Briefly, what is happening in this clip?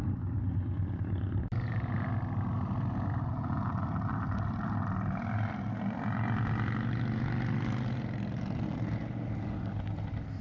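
Motor vehicle engine and road noise: a steady low engine drone.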